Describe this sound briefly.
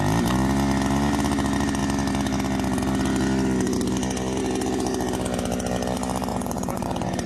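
Kawashima KCS 550P 54 cc two-stroke chainsaw being pull-started: a few short bursts as it fires.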